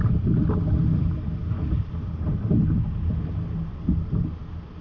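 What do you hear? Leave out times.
Whitewater rapids of a high-water river, about 430 m³/s, rushing loudly around a kayak, with repeated splashes from paddle strokes and waves breaking over the boat.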